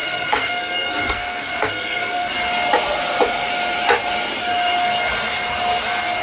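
Ultenic U12 Vesla cordless stick vacuum running in handheld mode with a brush attachment on a hard floor: a steady motor whine over a rush of air, broken by about five sharp ticks at uneven intervals, the loudest about four seconds in.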